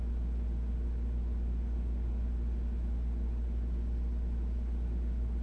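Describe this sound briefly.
A steady low mechanical hum that does not change.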